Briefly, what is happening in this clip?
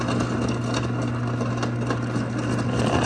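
Samsung RS64R5301B4 side-by-side refrigerator's door ice dispenser running in crushed-ice mode: a steady motor hum with ice being crushed and rattling out of the chute.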